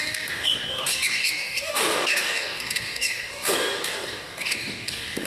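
Badminton doubles rally: rackets striking the shuttlecock in quick exchanges, with court shoes squeaking sharply on the court mat as the players lunge and turn.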